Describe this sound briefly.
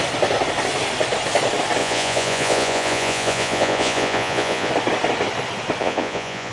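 A long container freight train hauled by a JR Freight EF210 electric locomotive passing close by, its wagon wheels clattering over the rail joints. The noise holds steady.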